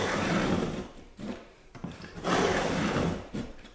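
Carbide snap-off utility knife blade drawn along an aluminium straight edge, scoring a sheet of hardboard: two long scratching strokes of about a second each. These are repeated passes that deepen the cut groove.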